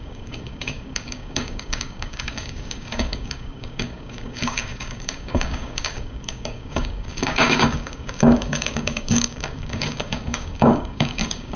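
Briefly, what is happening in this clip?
Clear rigid plastic packaging crackling, clicking and snapping as it is cut and pried at with a small knife and worked by hand. The clicks come irregularly.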